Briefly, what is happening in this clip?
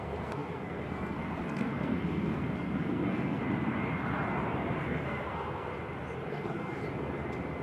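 Beriev Be-200 jet amphibian's two D-436TP turbofan engines at take-off power as it climbs out low overhead.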